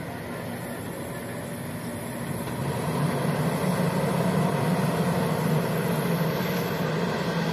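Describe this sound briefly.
Heavy diesel machinery engine running steadily.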